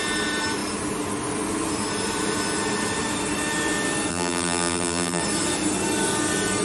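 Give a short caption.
A Holztek HT-R1M CNC nesting router at work on an MDF sheet: its spindle gives a steady high whine over the dense noise of cutting and dust extraction.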